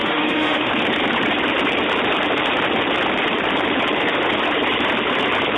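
Checkmate speedboat's outboard motor running steadily at speed, mixed with the rush of its churning wake, loud and even; it cuts off suddenly near the end.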